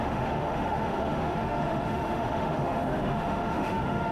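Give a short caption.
SMRT C151 metro train running between stations, heard from inside the carriage.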